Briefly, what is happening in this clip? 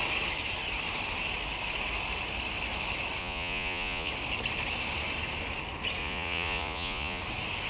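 Electric RC touring car running on a 13.5-turn brushless motor: a whine that rises and falls in pitch as the car speeds up and slows, swelling loudest a few times.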